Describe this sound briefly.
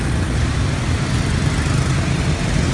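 Street traffic dominated by motorbikes and scooters, with cars and a city bus mixed in: a dense, steady rumble of many small engines and tyres.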